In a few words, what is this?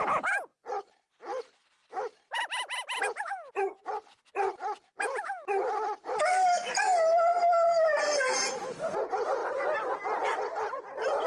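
dog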